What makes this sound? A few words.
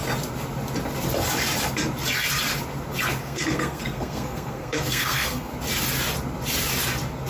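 hand milking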